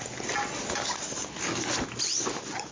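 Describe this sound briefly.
Fabric of a laptop bag rustling and scraping as a laptop in a protective sleeve is taken out and slid into the compartment on the other side of the divider, with scattered light knocks and clicks.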